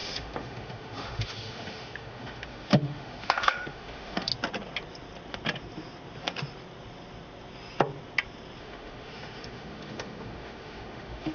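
Scattered metallic clicks and knocks of a screwdriver and metal parts as a hose clamp on a diesel engine is worked loose by hand, with two sharper knocks about two and a half and seven and a half seconds in.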